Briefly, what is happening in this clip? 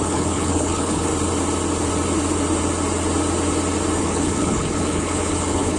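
Kubota Harvesking DC-68G combine harvester's diesel engine and machinery running steadily while its unloading auger discharges threshed paddy grain, a continuous loud mechanical drone.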